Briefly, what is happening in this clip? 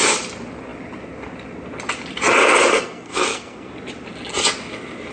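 Slurping spaghetti noodles and chewing a mouthful of pasta topped with toasted breadcrumbs, in a few short bursts.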